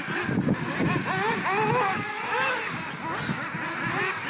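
1/8-scale off-road RC buggies racing, their small motors revving up and down in pitch over and over, several at once, as they accelerate and brake around the track.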